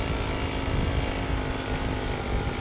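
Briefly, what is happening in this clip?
1969 Solex 3800's 49.9 cc two-stroke engine running steadily under way, a high-pitched buzzing drone whose pitch drifts a little. A low rumble from the rough dirt track and air moving past runs beneath it.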